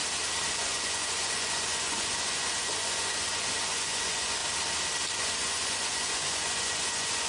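Chicken pieces sizzling steadily in a frying pan, an even hiss, with a couple of faint light clicks.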